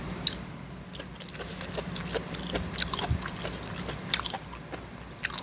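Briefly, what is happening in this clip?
A person eating som tam (spicy papaya salad) with soft rice noodles close to the microphone: steady chewing with many small wet mouth clicks and smacks, and now and then a crunch.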